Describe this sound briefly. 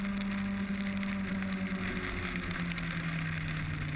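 Kawasaki Ninja motorcycle engine running at road speed over a constant hiss of heavy rain and wind hitting the camera. The engine note drops in two steps as the bike slows.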